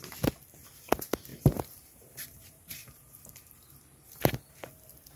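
Scattered light taps and small scrapes of a spoon as it ladles red recado sauce onto masa on a banana leaf, with one somewhat louder tap about four and a half seconds in.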